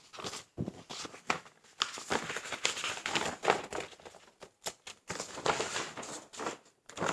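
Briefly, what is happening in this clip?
Large paper poster rustling and crinkling in irregular bursts as it is unfolded and handled.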